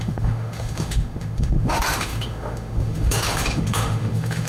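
Footsteps crunching over rubble and broken tile, with irregular bursts of clinking and scraping as debris shifts underfoot, loudest about two seconds in and again past the three-second mark.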